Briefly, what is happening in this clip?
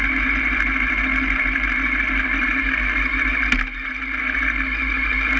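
Honda Hornet motorcycle engine slowing down.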